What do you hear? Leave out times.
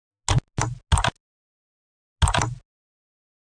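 Rapid clicking like keyboard typing, in several short bursts with dead silence between them.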